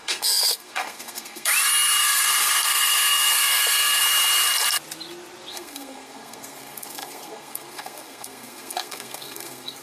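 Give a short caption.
Handheld power drill boring pilot holes in the top panel of a subwoofer enclosure: several short trigger bursts.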